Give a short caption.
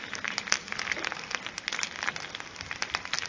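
Food sizzling and crackling on a charcoal grill, a steady dense patter of small pops.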